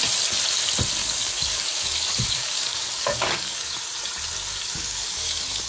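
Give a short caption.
Seasoned beef ribs sizzling as they brown in hot grapeseed oil in an aluminium Dutch pot. The sizzle eases off.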